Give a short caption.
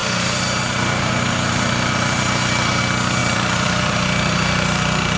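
Thunder Tiger CX180 coaxial helicopter hovering overhead, a steady low rotor and engine hum with a constant high whine.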